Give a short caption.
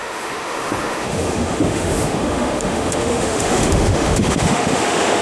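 Sea surf washing and breaking on rocks, with wind gusting across the microphone in several low buffeting blasts.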